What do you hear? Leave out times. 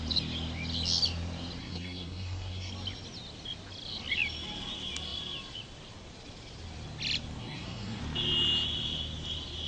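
Outdoor ambience of birds chirping in many short high calls, over a steady low hum.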